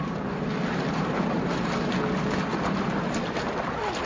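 Steady, even background noise with no distinct events: the hiss and low hum of an old film soundtrack's room ambience.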